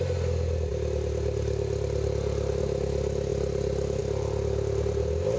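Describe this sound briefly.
BMW MINI R56 four-cylinder engine running through a Duell rear silencer and tailpipes with an Arqray centre pipe.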